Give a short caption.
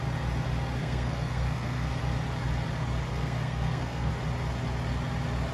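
A heavy truck engine idling steadily, with a regular low pulsing.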